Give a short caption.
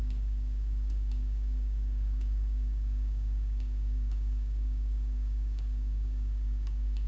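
Steady low electrical hum with faint, irregularly spaced clicks, typical of a computer mouse being worked while writing on screen.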